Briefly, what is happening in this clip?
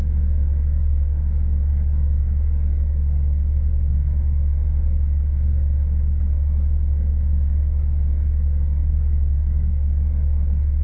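Heavy diesel truck engine running with a steady, deep drone.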